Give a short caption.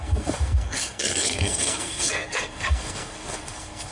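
Rustling and soft irregular thumps of a cat playing rough on a padded mattress.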